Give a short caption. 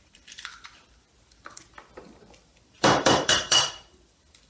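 Eggs cracked one after another on the rim of a stainless steel mixing bowl: a series of sharp taps and shell crunches.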